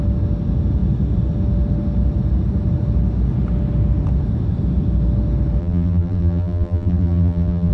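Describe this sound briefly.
Steady cabin noise of a jet airliner in flight: engine and airflow noise heaviest in the low range, with one constant hum-like tone above it.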